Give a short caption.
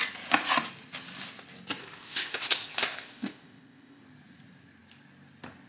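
Cardboard box flaps being opened and handled.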